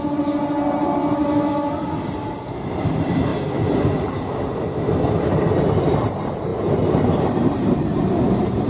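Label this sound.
train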